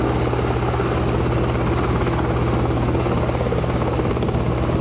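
Helicopter running steadily, heard from on board: a constant drone of engine and fast rotor chop.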